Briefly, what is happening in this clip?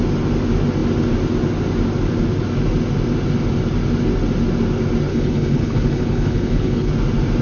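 Steady low noise of a car's engine and tyres on a snow-covered road, heard from inside the cabin.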